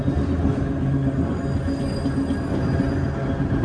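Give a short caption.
Vintage electric Perley Thomas streetcar running along its tracks, heard from inside the car: a steady motor hum and rumble of the wheels on the rails, with a few brief high squeals from the wheels.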